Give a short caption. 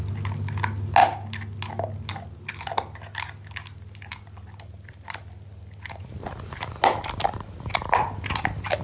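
Staffordshire bull terrier chewing a knotted chew bone.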